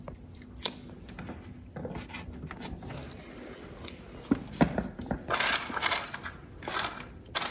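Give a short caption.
Hand work at a motorhome's plastic toilet service hatch.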